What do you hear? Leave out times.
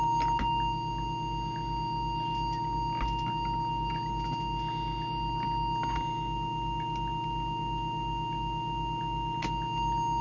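A steady single-pitched test tone from an audio oscillator modulating a CB radio transmitter, held while the deviation preset is trimmed. Under it runs a low, evenly pulsing hum, with a few faint clicks from handling.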